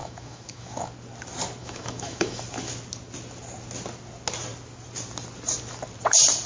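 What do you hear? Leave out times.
A baby gumming and sucking on a whole peach: irregular mouth clicks and smacks.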